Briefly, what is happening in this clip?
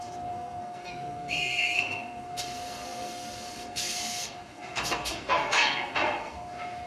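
Machinery of a bar-transfer powder-coating line at work.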